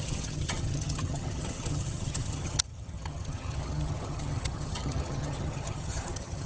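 Whole snakes and a fish sizzling on a charcoal grill, with sharp crackles and pops from the coals and cooking skin. A steady low rumble runs underneath.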